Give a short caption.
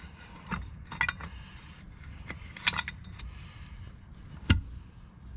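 Scattered metal clinks and knocks of a steel lower lift arm, its pivot pin and fittings being handled and fitted by hand onto a John Deere 4520's three-point linkage, over a steady low rumble.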